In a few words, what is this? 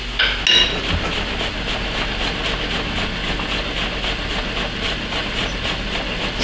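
metal tools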